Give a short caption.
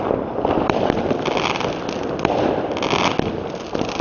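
Many fireworks and firecrackers going off all around at once: a continuous din of crackling with sharp bangs coming thick and fast, never letting up.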